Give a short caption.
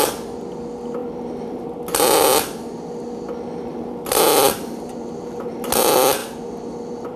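Eastwood MIG 135 welder stitch-welding a butt seam in 20-gauge steel sheet.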